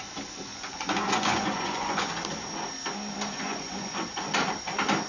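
VCR tape mechanism whirring with irregular sharp clicks, over steady tape hiss and a thin high whine; the two loudest clicks come near the end.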